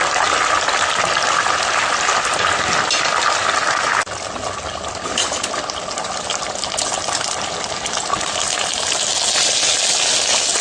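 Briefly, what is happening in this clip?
Whole battered chicken deep-frying in a pot of hot oil, the oil sizzling and bubbling steadily.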